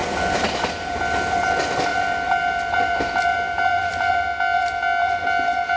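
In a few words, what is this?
crossing bell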